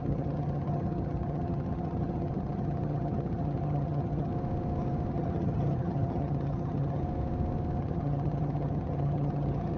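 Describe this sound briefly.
Road and engine noise heard from inside a moving vehicle on a highway.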